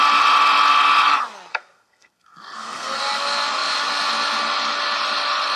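Electric hot air gun running with a steady fan whine as it heats a piston to free a stuck gudgeon pin. About one and a half seconds in it stops, winding down with a click, then starts again about a second later and runs steadily, a little quieter than before.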